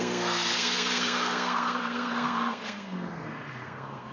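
Renault Clio RS Gordini's 2.0-litre four-cylinder engine revved high and held as the car launches from standstill, with the tyres spinning and scrubbing on the tarmac. About two and a half seconds in, the revs and the tyre noise drop and the car pulls away, fading.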